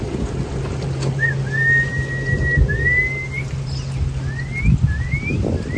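A series of clear whistles: a long, nearly level whistle, then several short rising ones, over low boat and wind rumble with a steady low hum.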